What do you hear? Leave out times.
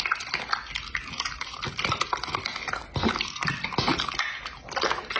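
A dog chewing raw meat with its mouth open: a steady run of wet smacking and crunching chews.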